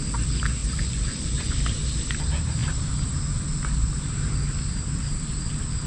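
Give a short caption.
Siberian husky chewing juicy watermelon flesh close to the microphone: many short wet crunches and clicks, over a constant low rumble and a steady high-pitched whine.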